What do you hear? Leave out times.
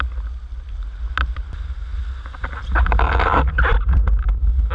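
Wind buffeting the microphone of a windsurf rig's mounted action camera as a low, steady rumble, with frequent splashes and slaps of spray and chop against the board and sail while sailing fast; several heavier splashes along the way.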